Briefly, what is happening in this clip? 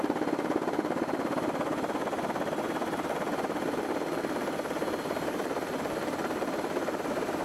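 Steady drone of an aircraft's engines heard from on board.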